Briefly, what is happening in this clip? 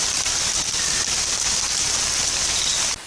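Forest ambience: two steady, high insect trills.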